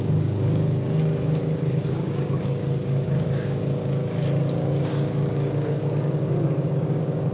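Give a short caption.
Steady low motor drone made of several even tones, holding level.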